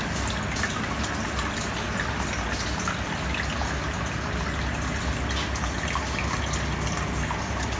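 Aquarium air bubbler running: a steady stream of small bubbles rising and popping at the water surface, heard as many small drips and pops over a low steady hum.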